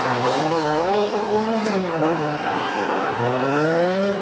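Renault 5 rally car's engine revving hard as it slides round a tight bend and pulls away, the revs repeatedly climbing and dropping.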